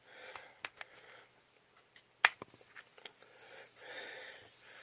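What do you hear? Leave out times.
Heavy breathing, repeated loud nose and mouth breaths from a man straining with his hands, with small plastic clicks from a press-and-turn child-resistant bottle cap being worked.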